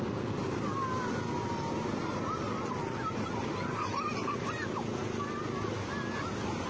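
Surf washing up a beach, a steady rushing noise, with children's high calls and shouts over it.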